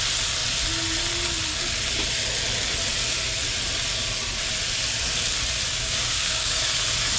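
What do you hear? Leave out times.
Thin slices of raw beef sizzling in a hot cast iron frying pan with onions and peppers: a steady, loud hiss of frying that starts as the first slice hits the pan and holds as more slices are laid in.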